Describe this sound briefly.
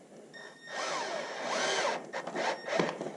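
Cordless drill-driver working the screws of a strap hinge fixed across a crack in a horse's hoof. The motor runs in short bursts, with its whine rising and falling in speed.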